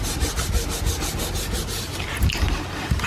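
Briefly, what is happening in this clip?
Palms pressing and rubbing over folded cardstock, a steady soft rustle of hand on paper.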